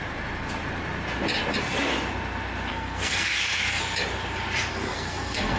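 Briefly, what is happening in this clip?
MAN heavy truck's diesel engine running at a steady low idle, with scattered knocks and clanks.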